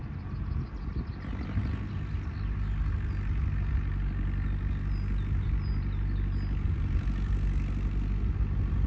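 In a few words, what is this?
tractor engine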